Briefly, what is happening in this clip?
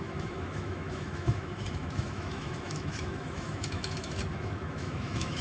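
Kitchen knife cutting into a small tuna along its back, the blade scraping and ticking against the bones and cutting board in short scratchy bursts.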